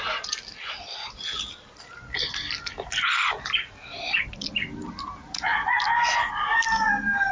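A rooster crowing, ending in a long drawn-out call of about two seconds in the second half, with short clicks and taps throughout.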